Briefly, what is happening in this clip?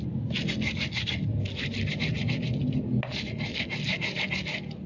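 Stone-on-stone grinding of shallots, garlic, chili and salt with a plain stone used as pestle, in runs of quick rubbing strokes.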